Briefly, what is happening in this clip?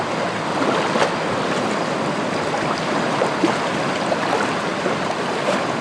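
Steady, fairly quiet rush of water along a beach shoreline, with a few faint ticks scattered through it.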